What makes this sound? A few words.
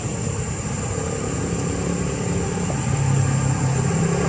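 motor vehicle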